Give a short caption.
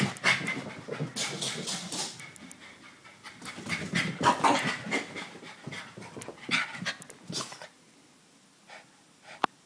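A hyper Chihuahua panting hard in quick breaths as it runs about.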